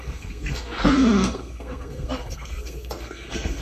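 Golden retriever giving one short whine that falls in pitch, about a second in, amid faint small clicks and rustling.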